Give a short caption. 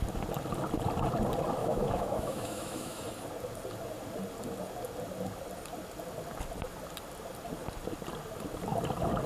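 Scuba regulator breathing heard underwater: short hisses of inhaled air and two long rushes of burbling exhaled bubbles. Two sharp clicks sound in between.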